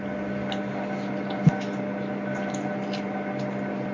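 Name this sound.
hum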